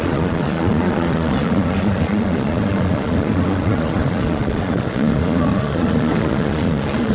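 Busy city street ambience: steady traffic noise with a low engine hum, and wind buffeting the microphone. A brief loud knock comes right at the start.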